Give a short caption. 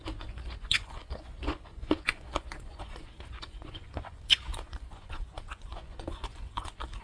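Close-miked eating: crisp crunching bites into raw green beans and steady chewing of a mouthful, a dense, irregular stream of sharp crackles and wet clicks.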